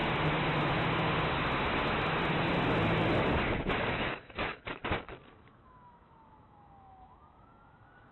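Blade 180QX quadcopter's motors and propellers running hard, heard from on board as a loud, steady rush of prop wash while it flips. Four seconds in, a quick run of knocks as it crashes and tumbles into the grass, then the motors stop. Only a quiet hiss and a faint tone that slides down, then jumps back up, remain.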